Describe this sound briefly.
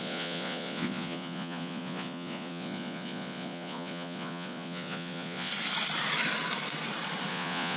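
Food frying in a pan.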